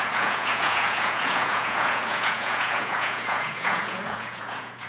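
Congregation applauding, a dense patter of many hands clapping that thins out and dies away near the end.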